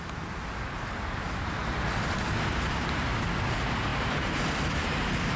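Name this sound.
wind noise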